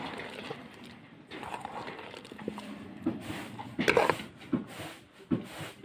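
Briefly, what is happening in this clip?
Wet squelching and crackling of a hand squeezing and kneading a mash of crushed jujubes with salt and chilli in a steel bowl, in irregular bursts.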